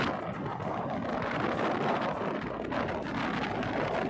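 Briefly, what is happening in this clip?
Steady wind rush over the microphone of a moving motorcycle, with its engine and road noise underneath.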